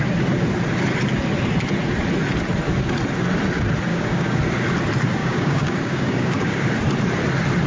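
Miniature steam railway train running along its track, heard from a passenger car behind the miniature LNER 4472 locomotive: a steady rumble and rattle of the wheels on the rails, with light sharp clicks every half second to a second.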